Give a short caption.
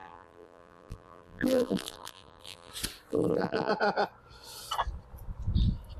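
A person chewing and crunching food close to the microphone, with soft clicks and smacks, between a few spoken words.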